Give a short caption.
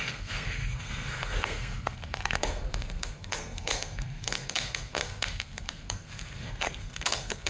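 Rustling of a fabric reel cover handled in gloved hands.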